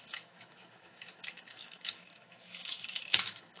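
Small plastic clicks and taps from the hinged leg panels of a Takara Tomy MP-47 Hound Transformers figure being opened by hand. The clicks are scattered at first, then bunch together near the end with one sharper click.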